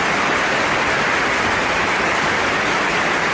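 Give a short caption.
A steady, even hiss that does not change in level and has no tune or voice in it.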